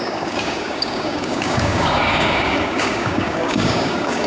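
Badminton rackets striking shuttlecocks: short sharp hits about a second apart, the sharpest about three-quarters of the way through, over the echoing chatter of a busy sports hall.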